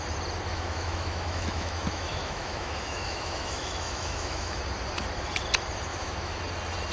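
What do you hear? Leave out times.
Steady, high-pitched chorus of insects over a constant low hum.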